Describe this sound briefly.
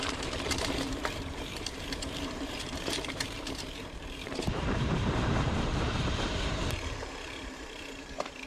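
Mountain bike descending a dirt forest trail: continuous rattling and knocking from the bike over roots and stones, and tyre noise on the dirt.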